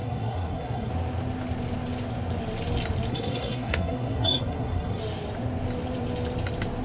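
John Deere 1170G harvester running steadily, heard from inside the cab: a diesel and hydraulic hum whose note shifts slightly as the head works a spruce. A few faint clicks, and two short high beeps about four and a half and seven seconds in.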